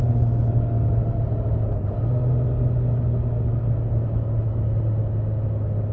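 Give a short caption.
A 2024 Triumph Trident 660's 660 cc inline three-cylinder engine and exhaust, heard on board while cruising. It is a steady drone whose pitch eases slowly lower as the bike rolls along.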